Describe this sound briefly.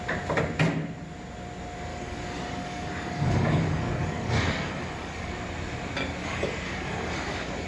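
ERP 900 fridge-compressor cutter spinning a sealed refrigerator compressor in its chuck as it cuts through the steel shell: a loud, dense clatter and grinding of metal.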